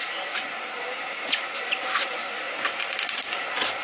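Knife sawing through a rubber hose on a workbench: scattered scrapes and short clicks, with a quick run of clicks about three seconds in.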